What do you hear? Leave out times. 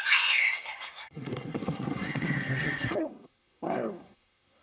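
A string of different wild animal calls.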